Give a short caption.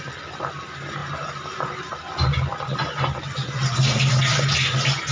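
Prawn curry boiling hard in an aluminium pot on a gas stove, bubbling and popping.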